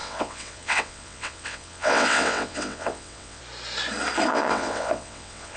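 Wooden pieces and a metal square sliding and tapping on a wooden workbench as two toy tracks are lined up: a few short scrapes, the longest about one and a half seconds in, and scattered light clicks.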